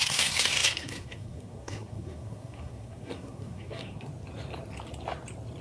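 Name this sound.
lettuce bite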